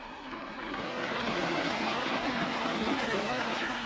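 Blue Angels F/A-18 Super Hornet jets on their takeoff roll, a loud, even rush of jet engine noise that builds over the first second and a half and then holds steady.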